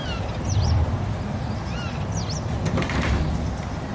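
An interior door's knob being turned and its latch clicking as the door is pulled open, with a thud and a couple of clicks about three seconds in. Faint bird chirps sound in the background.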